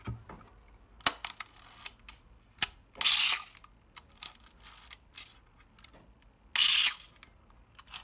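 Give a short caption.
Horizon 202 swing-lens panoramic camera mechanism being worked by hand.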